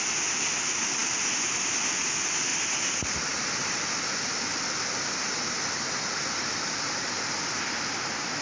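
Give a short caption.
Water pouring over a weir: a steady rushing noise.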